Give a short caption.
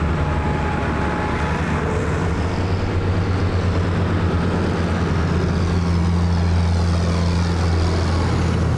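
Diesel farm tractors, New Holland among them, driving past one after another on a tarmac road: steady deep engine drone with tyre and road noise.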